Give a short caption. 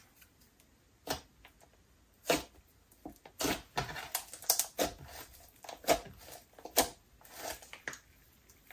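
Slime being kneaded and stretched by hand, giving faint, irregular sticky pops and crackles, some in quick clusters.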